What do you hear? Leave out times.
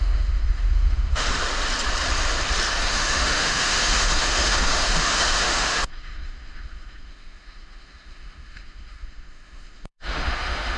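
Rushing river water, a steady noisy rush with a heavy low rumble of wind on the microphone.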